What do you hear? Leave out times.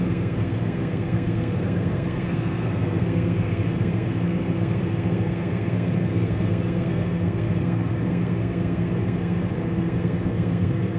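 PDQ ProTouch tandem soft-touch car wash running over a car: a steady machine hum under the hiss of spraying water.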